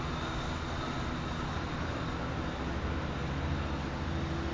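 Steady hum and air rush of several water-damage drying fans (air movers) running, set out to dry a flooded floor.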